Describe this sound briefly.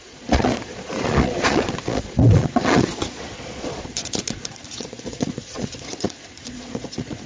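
Hands working among the wiring and plastic connectors under a van's dashboard: rustling and a few sharp knocks and clicks.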